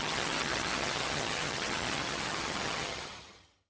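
Steady static hiss, even across all pitches with no tones or clicks, fading out about three seconds in to silence.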